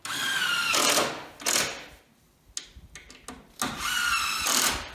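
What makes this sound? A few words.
power drill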